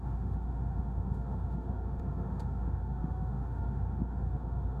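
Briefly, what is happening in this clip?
Fishing boat's engine running with a steady low hum.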